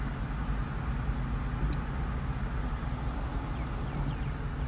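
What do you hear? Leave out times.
Steady low rumble inside a Toyota car's cabin while it waits at a traffic light: the engine idling, with road traffic outside.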